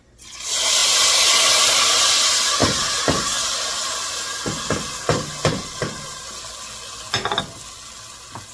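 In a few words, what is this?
sizzling oil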